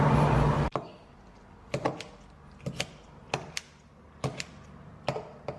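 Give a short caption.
Kitchen scissors snipping through kimchi in a glass bowl: about a dozen short, sharp snips, some in quick pairs.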